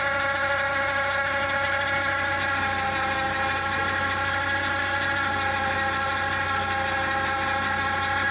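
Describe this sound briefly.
Massey Ferguson 9500 tractor running steadily under load, driving the hydraulic auger of a tractor-mounted piling machine as it bores into soil, with a steady whine.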